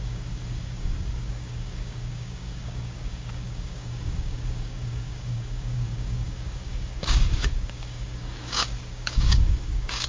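A steady low hum of the workshop room, then, over the last few seconds, several short sharp scrapes and clicks as a putty knife loaded with epoxy bedding compound is worked against the rim of a small can of putty.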